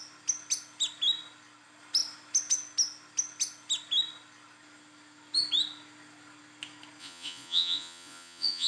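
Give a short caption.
Female brown-throated sunbird (kolibri kelapa) calling in quick runs of sharp, high, falling chirps, three to six at a time with short pauses between runs, the female's call to males.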